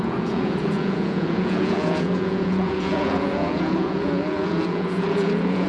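GT3 race car engines running hard on track, several engine notes overlapping and climbing in pitch as the cars accelerate.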